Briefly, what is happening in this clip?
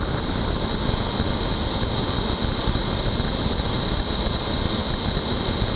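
Helicopter engine and main rotor running: a loud, steady noise with a constant high whine over it.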